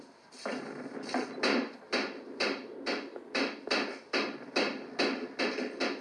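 A steady series of sharp, even knocks, a little over two a second, starting about half a second in.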